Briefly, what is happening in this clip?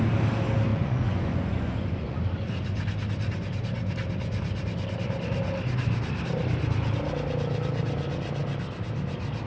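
Sandpaper rubbed steadily back and forth over the linings of a Daihatsu Ayla's rear drum brake shoes to clean them.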